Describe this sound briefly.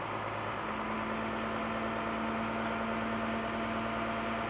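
Diesel dump truck running while its hydraulic hoist raises the bed to tip a load of chopped corn silage.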